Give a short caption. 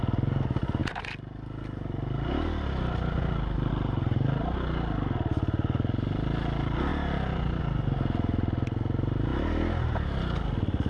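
KTM 250 EXC-F single-cylinder four-stroke enduro bike with an Akrapovic exhaust, ridden hard on a tight woodland trail.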